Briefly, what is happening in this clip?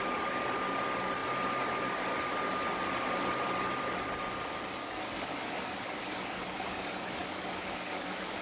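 Steady flight-deck noise inside a DC-9-14 airliner: rushing air and the hum of its Pratt & Whitney JT8D turbofan engines.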